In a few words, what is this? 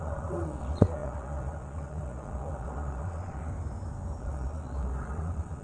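cricket ball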